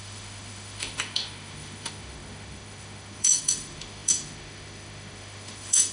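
A handful of sharp clinks and taps as a telescopic rod and its small hard fittings are handled and knocked against a tiled floor. They are loudest in a quick cluster about three and a half seconds in and once more near the end, over a steady low hum.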